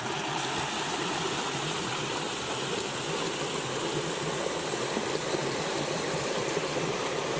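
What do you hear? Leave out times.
Stream water rushing and splashing over rocks and small cascades, a steady rush.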